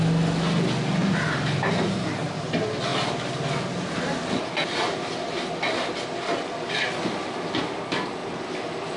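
Long metal spatula scraping and clacking against the side of a large aluminium cooking pot while stirring soy chunks in wet masala, with about six sharp knocks spaced roughly a second apart, over a steady background roar.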